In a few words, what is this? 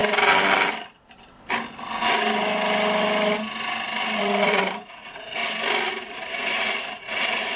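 wood lathe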